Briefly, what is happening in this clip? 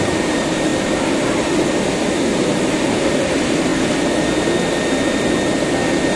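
Pet grooming dryer blowing air steadily through its hose nozzle: a loud, even rush with a thin high whine.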